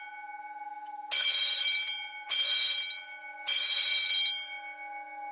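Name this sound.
fire alarm bell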